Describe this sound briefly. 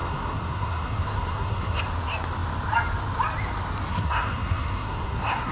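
A dog barking faintly.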